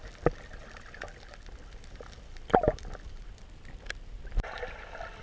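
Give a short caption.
Muffled underwater sound heard through a camera's waterproof housing: a steady sloshing, gurgling wash of water, broken by a handful of sharp clicks and knocks.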